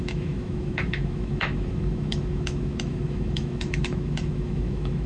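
About a dozen light, irregular clicks, with one louder snap about one and a half seconds in, over a steady low hum.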